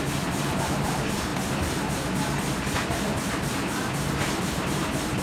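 Steady hissing background noise at an even level, with no distinct knocks or clicks standing out.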